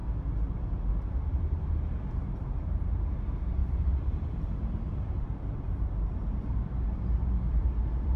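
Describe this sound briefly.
City street traffic at an intersection: a steady low rumble of idling and passing vehicles.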